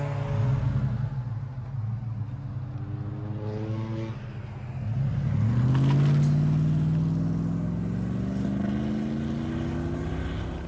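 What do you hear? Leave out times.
2008 Ford F-150's 5.4L Triton V8 running through a Flowmaster FX muffler and dual tailpipes.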